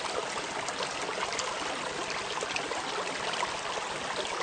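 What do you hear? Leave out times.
Small rocky creek running over stones: a steady rush and trickle of water.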